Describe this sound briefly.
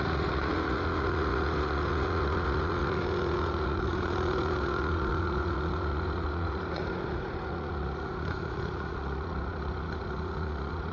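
Mini bike's 212cc single-cylinder four-stroke engine running.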